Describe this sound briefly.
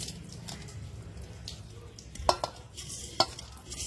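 Soaked raw rice and its water poured from a steel vessel into a perforated stainless steel colander.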